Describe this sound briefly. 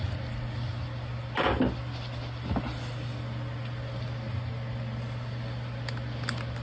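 A 12-volt cordless drill/driver runs in short bursts.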